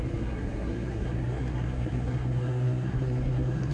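Car engine and road noise heard from inside the moving car's cabin: a steady low engine hum that grows stronger from about one and a half seconds in.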